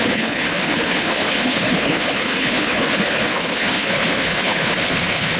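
Waterfall, a loud steady rush of falling water with no change in strength.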